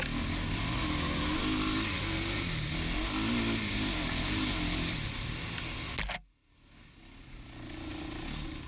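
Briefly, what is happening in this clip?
ATV engine running and revving as the quad is ridden over rough ground, with the machine rattling.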